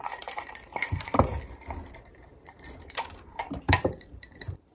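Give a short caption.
Ceramic bowl clinking against a glass mug as granola and diced apple are tipped and scraped out of it into the mug, with loose granola rattling in between.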